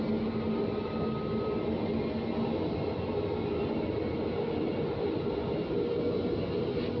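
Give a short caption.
Elevated metro train running at speed, heard from inside the car.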